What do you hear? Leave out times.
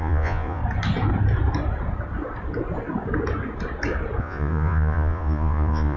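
Scattered light clicks and taps at irregular intervals, over a low steady hum.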